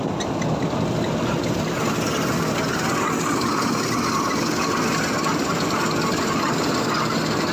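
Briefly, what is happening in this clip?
New Holland combine harvester running steadily while cutting wheat, its engine and threshing machinery making a continuous, even drone heard from the cab.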